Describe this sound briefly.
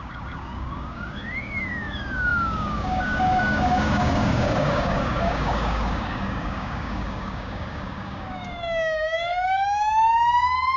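Emergency-vehicle sirens drawing near along a street.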